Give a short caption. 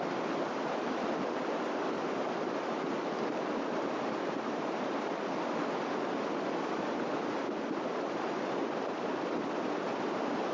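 Steady rushing of a stream: an even, unbroken water noise.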